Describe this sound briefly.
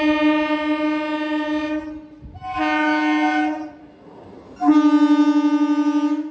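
Horn of an Indian Railways EMU local train sounding three blasts as it approaches.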